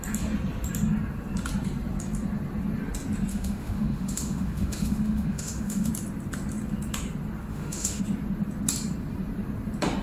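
Typing on a laptop keyboard: irregular key clicks, with one sharper click near the end, over a steady low hum.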